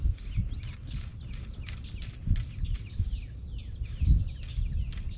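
Birds chirping continually: many short, quick chirps, each sliding down in pitch, repeated through the whole stretch. A few low thumps come through underneath, about a third of the way in and again past the middle.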